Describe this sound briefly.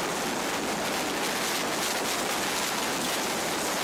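Wind buffeting the microphone in a steady loud roar, mixed with water rushing and spraying past the hulls of a 30-foot Shuttleworth trimaran sailing fast.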